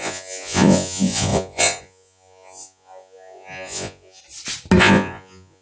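Handling noise from a phone camera being moved about and set against hard bathroom surfaces: rustling with a few sharp clinks and knocks.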